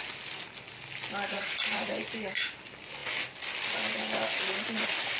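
Plastic bags crinkling and rustling as groceries are handled and unwrapped by hand, with a sharp click about two seconds in.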